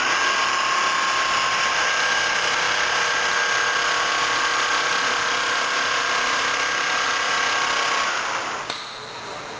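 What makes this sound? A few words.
quilting machine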